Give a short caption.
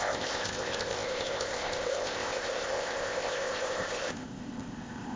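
Water gushing from a pond pressure filter's corrugated return hose and splashing into the pond, as the newly installed filter and submersible pump run for the first time.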